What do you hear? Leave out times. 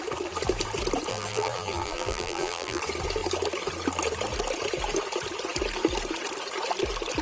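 Small stream of water trickling over a mossy bank and splashing into a shallow, stony pool below, a steady splashing trickle.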